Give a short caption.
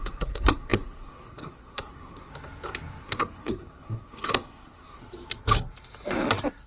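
A spanner clicking and tapping on the 10 mm nut of a van starter battery's positive terminal as it is undone.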